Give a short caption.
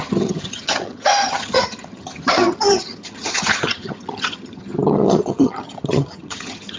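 A German Shepherd and Boston Terriers playing with plush toys.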